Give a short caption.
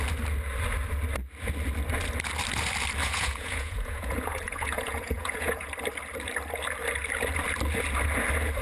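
Seawater splashing and rushing over a surfboard-mounted GoPro in its waterproof housing as the surfer paddles through breaking whitewater, over a steady low rumble.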